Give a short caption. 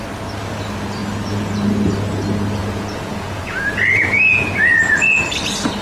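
Small birds chirping in garden trees.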